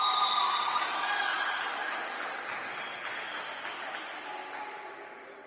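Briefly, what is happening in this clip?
Volleyball play in a large echoing sports hall.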